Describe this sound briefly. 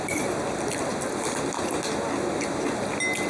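Metal fork clinking and scraping on a ceramic plate while cutting and picking up food, a scatter of light clicks, several with a short ring.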